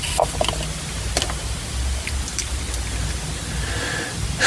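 A pause in a man's talk filled with his own small mouth sounds over a low steady hum: a sharp click about half a second in, a few faint clicks after it, and an audible breath near the end.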